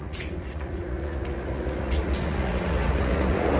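A low motor-vehicle rumble that grows louder toward the end, as of a vehicle passing close by, with a few light clicks and taps over it.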